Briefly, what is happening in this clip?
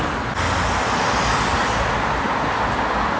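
Steady road traffic from cars driving along a busy main road below a footbridge: a continuous wash of tyre and engine noise.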